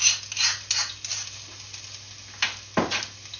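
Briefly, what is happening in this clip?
Crushed ginger and garlic sizzling in hot sesame oil in a clay cooking pot.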